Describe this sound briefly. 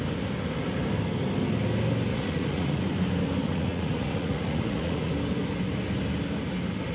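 Engines of a police motorcade passing close by, motorcycles and SUVs running steadily as they roll past.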